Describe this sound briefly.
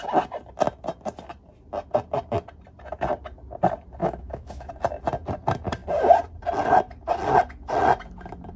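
Hands rubbing and squeezing filled latex balloons.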